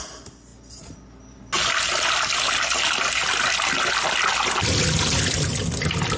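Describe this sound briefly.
Dry rice grains falling from a rice dispenser into a rice-cooker's inner pot, a rattling patter that comes in irregular bursts with clicks.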